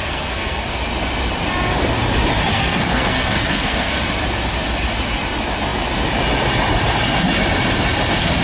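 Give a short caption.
Indian Railways WAP-7 electric locomotive sounding its horn in two long blasts.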